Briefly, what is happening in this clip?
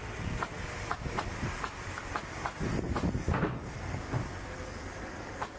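Triumph 900 Premium band sawmill running with a steady hiss, with frequent sharp clicks and knocks throughout.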